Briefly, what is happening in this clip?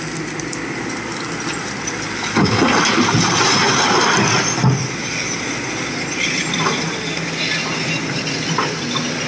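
SANY SY225C crawler excavator's diesel engine running steadily under load while its bucket digs and scrapes through broken rock.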